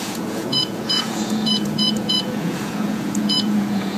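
Xerox ConnectKey copier's touchscreen giving a short, high key-press beep as each character of a user name and password is tapped on the on-screen keyboard. There are six beeps, irregularly spaced, the last one near the end.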